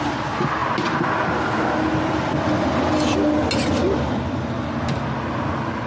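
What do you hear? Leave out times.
Metal ladle and cleaver clinking and scraping against a large aluminium cooking pot while a thick stew is stirred, with scattered sharp clinks.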